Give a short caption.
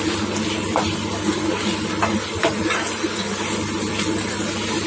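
A spatula stirring thick wheat-rava halwa in a nonstick pan.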